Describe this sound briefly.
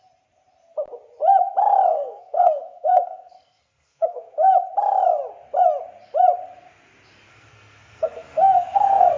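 Spotted dove cooing.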